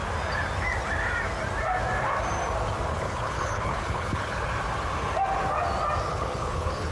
Soundscapes > Nature
New rooster afternoon first call 02/08/2024
New rooster afternoon first call